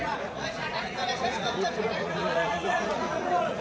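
Spectators' voices chattering, several people talking over one another.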